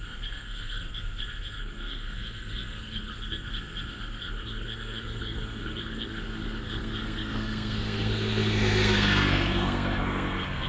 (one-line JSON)
{"title": "八德區霄裡路, Taoyuan City - Night farmland", "date": "2017-08-11 20:31:00", "description": "Rice Fields, Traffic sound, Frog sound", "latitude": "24.93", "longitude": "121.26", "altitude": "143", "timezone": "Asia/Taipei"}